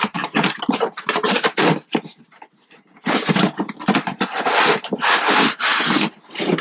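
Cardboard packaging being handled: a run of short taps and rustles, then, about three seconds in, two longer scraping rasps as the box's lid is slid off.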